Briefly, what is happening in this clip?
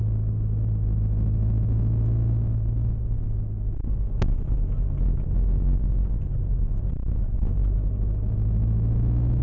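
Car engine and road noise heard from inside the cabin.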